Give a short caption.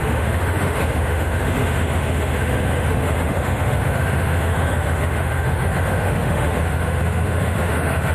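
Freight train passing close by, loud and steady: the diesel-electric locomotives' engines rumble deeply, with the clatter of covered hopper cars rolling over the rails.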